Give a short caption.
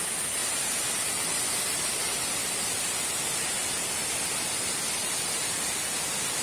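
Water of a waterfall and stream rushing and splashing over rocks: a steady, loud wash of noise.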